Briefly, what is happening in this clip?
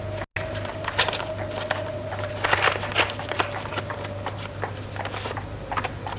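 Paper crackling and rustling in irregular small clicks, as an envelope is opened and a letter unfolded, over a low steady hum.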